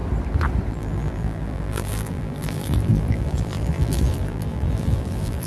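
A person chewing blackberries with scattered soft clicks and leaf rustling from picking among bramble leaves, over a low steady rumble.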